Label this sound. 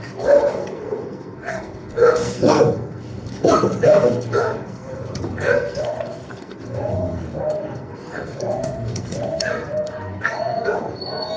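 dog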